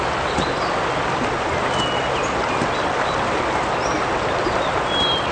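A broad river flowing past a stony bank, a steady rushing noise, with a few short, high bird chirps over it.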